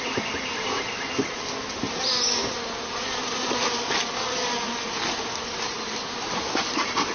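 Honeybees humming over an open hive, a faint steady buzz, with scattered light knocks and clicks, more of them near the end.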